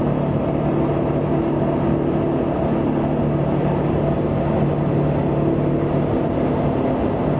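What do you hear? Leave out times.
Il-14's right Shvetsov ASh-82T radial engine and propeller running steadily during a ground run, heard from inside the cockpit: a constant, even drone with a steady pitch.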